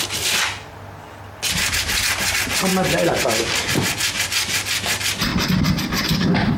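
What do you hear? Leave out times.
Hand-sanding a glass sculpture with sandpaper.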